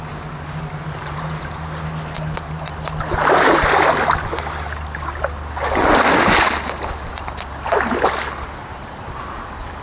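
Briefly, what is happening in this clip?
Legs wading through a shallow creek.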